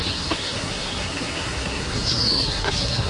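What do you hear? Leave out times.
Outdoor ambience on a brushy trail: birds chirping.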